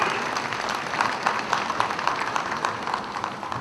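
Audience applauding in a large hall, a dense patter of many hands clapping that dies away toward the end, the applause that greets a point just awarded by the referees' flags in a kendo bout.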